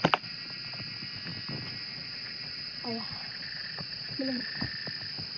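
Cicadas singing in the tree canopy: a steady, high-pitched insect drone. Two sharp clicks in quick succession shortly after the start are the loudest sounds.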